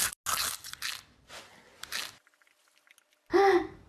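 Crunching from biting and chewing a giant Cheeto ball, about five sharp crunches in the first two seconds, then a voice near the end.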